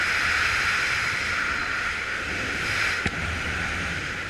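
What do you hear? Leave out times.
Steady wind rushing over a helmet-mounted camera's microphone in parachute canopy flight, a hiss over a low buffeting rumble.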